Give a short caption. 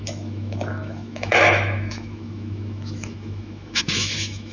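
Metal fork stirring a crumbly bird-food mix in a bowl: scattered clicks and short scrapes of the fork against the bowl.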